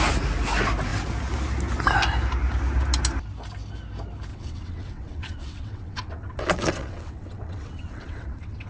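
A ratchet and socket clicking and knocking as the sump drain plug of a Ford Focus 1.6 petrol is worked loose, then warm engine oil pouring from the sump into a plastic drain pan, faint. A low hum runs underneath and drops about three and a half seconds in, with a single knock near the end.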